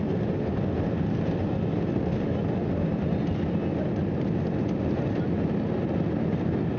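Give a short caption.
Airbus A340-300's four CFM56 turbofans at takeoff power, heard inside the passenger cabin as a loud, steady rumbling rush of engine and air noise.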